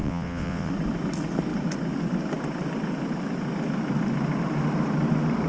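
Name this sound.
vehicle engine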